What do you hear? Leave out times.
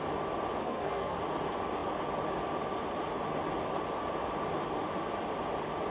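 Steady mechanical drone of idling truck engines and fuel-pump machinery, with a faint steady high whine over it.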